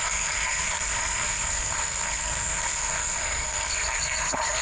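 Insects droning steadily at a high pitch. Near the end, a run of short chirps joins in, about three a second, and a single brief sharp sound comes about four and a half seconds in.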